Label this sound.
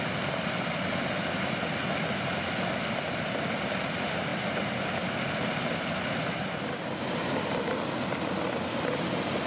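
hydrant water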